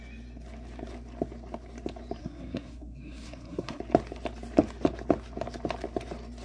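Cupcake batter being stirred by hand in a mixing bowl, the utensil knocking and scraping against the sides; the knocks come irregularly, several a second, growing more frequent and louder from about three and a half seconds in.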